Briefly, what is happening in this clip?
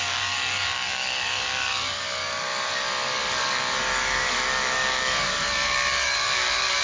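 Cordless pet hair clipper running with a steady, even hum as it trims the fur on a dog's paw.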